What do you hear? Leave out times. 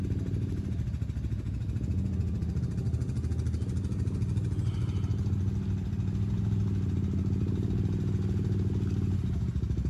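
Can-Am ATV engines running as the quads drive through mud, growing steadily louder as they come closer.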